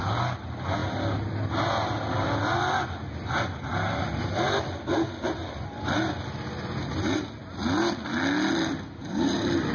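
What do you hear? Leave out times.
Mega truck engine revving hard as it races over a dirt track, its pitch rising and falling again and again with the throttle.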